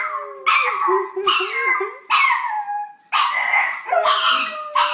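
Pug howling in a run of short, wavering howls, about six or seven in a row, with a woman howling along underneath in a steadier, lower tone.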